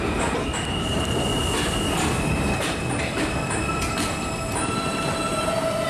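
Subway train on the platform track: a loud steady noise with several long, steady high-pitched tones and scattered clicks.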